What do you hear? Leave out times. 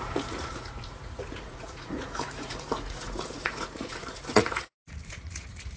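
Close-up chewing.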